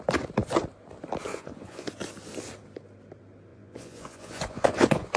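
Cardboard box crackling and scraping in irregular bursts as a cat moves about inside it, with a lull about two and a half seconds in and another run of crackles after about four seconds.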